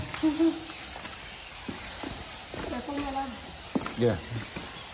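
Low voices and laughter over a steady high hiss.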